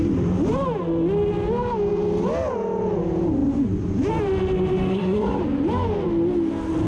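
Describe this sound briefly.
Brushless motors and propellers of a six-inch FPV quad, heard from its onboard GoPro, whining with a pitch that rises and falls constantly with the throttle. The sound drops away in several short dips where the throttle is chopped for dives.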